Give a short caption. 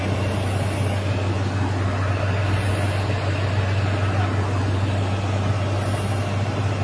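Heavy diesel truck engine idling steadily, its air brake system still building pressure.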